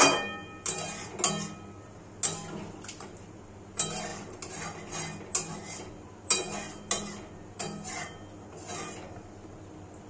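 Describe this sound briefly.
A flat metal spatula scrapes and knocks against a metal kadai while stirring chunks of jackfruit and potato in thin gravy. The strokes come irregularly and some leave a brief metallic ring.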